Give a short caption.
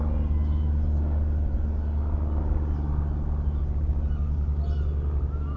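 Gulls calling: scattered yelps.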